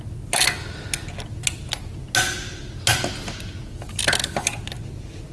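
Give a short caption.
Click-type torque wrench clicking as each wheel lug bolt reaches its set torque during the final star-pattern tightening.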